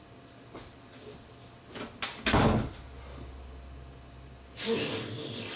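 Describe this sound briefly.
Several light knocks.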